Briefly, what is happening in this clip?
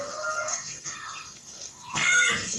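Chickens calling.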